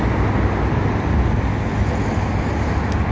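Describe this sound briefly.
Steady road-traffic noise with the low hum of double-decker buses' engines running.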